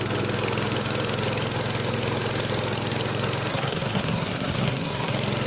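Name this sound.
rice mill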